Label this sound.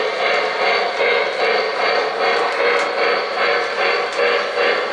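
model steam locomotive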